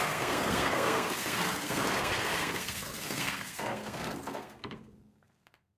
phased multistricken crash
I don't like this version. It doesn't have enough bass. I created it because some nationalist who doesn't recognize the unique identity and sentience of individuals couldn't resample it in standard Hz properties.